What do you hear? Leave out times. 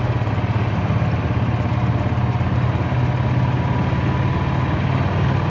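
A vehicle engine running steadily.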